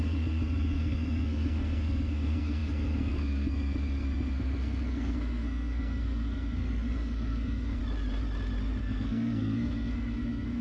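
Triumph Tiger 800XC's three-cylinder engine running steadily while the motorcycle is ridden, with a high whine slowly falling in pitch. The engine note changes briefly near the end.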